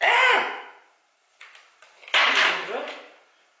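A woman's voice: two short untranscribed utterances or exclamations, about a second apart, with a quiet pause between them.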